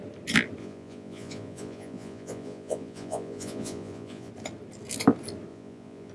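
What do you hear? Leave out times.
Fingertips poking into a soft blob of glue slime, making a dozen or so soft clicks and small pops as they press in and pull free.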